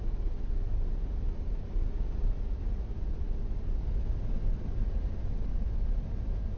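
Steady drone of an aircraft's engine and rushing air heard from inside the cabin in flight, deep and even, with a faint steady hum running through it.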